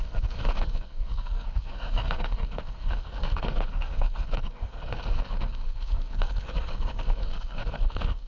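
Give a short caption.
E-mountain bike ridden fast down a dirt forest trail: wind rumbling on the action camera's microphone, tyres rolling over dirt, and frequent rattles and knocks from the bike over roots and bumps.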